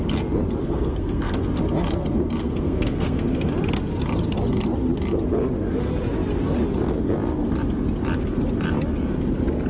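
Many motorcycles, mostly sport bikes, running together at low speed: a loud, steady mass of engine noise with scattered short, sharp sounds over it.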